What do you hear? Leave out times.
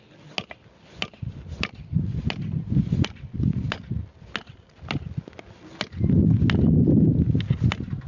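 A handmade steel bushcraft knife being batoned through a short stick on a stump.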